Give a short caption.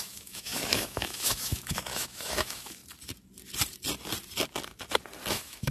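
A broad metal blade chopping and scraping into dry, root-filled soil to dig out a wild bamboo shoot: a steady run of irregular crunching and tearing strokes.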